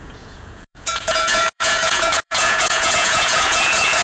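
Loud, distorted sound of a protest street parade cuts in about a second in: a steady held pitched tone over dense noise, broken several times by brief dropouts in the audio.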